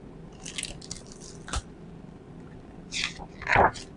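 Pages of a hardcover picture book rustling and flipping as a page is turned, in faint short rustles and a click, with a louder rustle and soft bump near the end.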